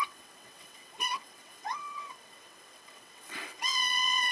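A kitten meowing in high, thin calls: a short meow about a second in, a fainter one about two seconds in, then a long, drawn-out meow near the end.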